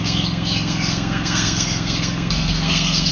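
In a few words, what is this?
hamster pup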